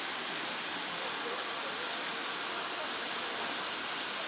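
Steady hiss of rain falling, even and unbroken, with faint voices mixed in.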